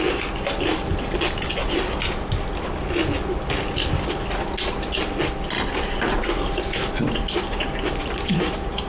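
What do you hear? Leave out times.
Close-up eating sounds.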